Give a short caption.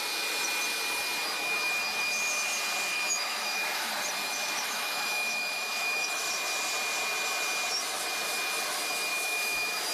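Corded electric leaf blower running with a steady high whine, blowing water off a wet engine block.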